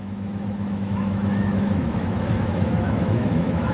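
Off-road vehicle engine running hard as it pushes through the mud pit. It holds a steady drone for about two seconds, then turns rougher and noisier as the vehicle bogs down in the mud.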